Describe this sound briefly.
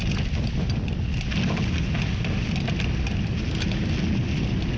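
Strong wind buffeting the camera microphone, mixed with water rushing and spraying off the hull of a Hobie 16 catamaran sailing fast.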